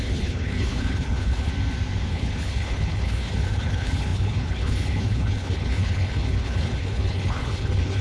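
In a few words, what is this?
baking tray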